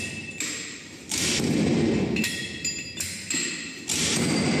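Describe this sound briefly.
Aggregate impact testing machine: its heavy steel hammer is raised by hand along the guide rods and dropped onto the aggregate in the steel cup, landing with a heavy metallic thud and a short ring.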